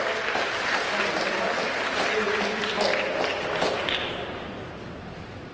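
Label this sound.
crowd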